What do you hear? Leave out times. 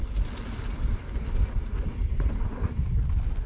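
Wind buffeting a chest-mounted action camera's microphone while a mountain bike rolls fast down a dirt trail, its tyres crunching over the ground, with a few short knocks and rattles from the bike.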